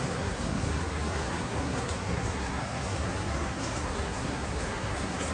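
Heavy driving rain pouring down in a steady, even rush, with a few sharper drop ticks about three and a half seconds in and near the end.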